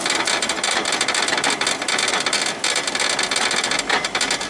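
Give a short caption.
Hamster gnawing at the wire bars of its cage: a fast, irregular clicking and rattling of teeth on metal, with sharper clacks now and then, going on almost without a break.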